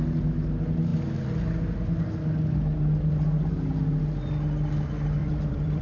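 Engine running steadily with a low hum, its pitch dipping slightly and then settling.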